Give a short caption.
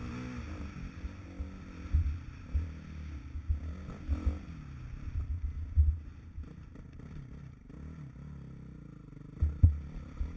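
Dirt bike engine revving up and falling back again and again while riding hard, heard through a helmet camera with low wind rumble on the microphone. Sharp thumps break in several times.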